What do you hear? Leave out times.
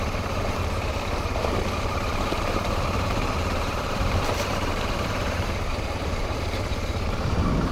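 Dual-sport motorcycle running steadily at riding speed on a gravel road, under a constant low rumble of wind and road noise at the helmet-mounted microphone.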